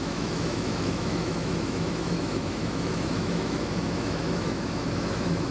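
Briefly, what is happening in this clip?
Electric dog grooming clippers running with a steady buzz as they are worked over a small dog's face and head.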